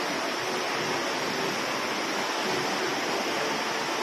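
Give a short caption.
Steady rush of flowing water, like a stream or small cascade.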